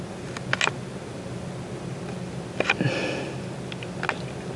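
A few sharp separate clicks, one about a second in, a pair near three seconds, and two more near the end, with a brief rustle just after three seconds, over a faint low steady hum.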